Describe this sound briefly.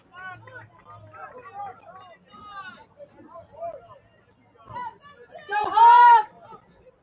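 Scattered shouts and calls from players and people around a soccer pitch during play.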